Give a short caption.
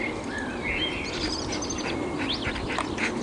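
Songbirds singing and calling in the surrounding trees: many overlapping chirps and quick down-slurred whistles, over a steady low background noise.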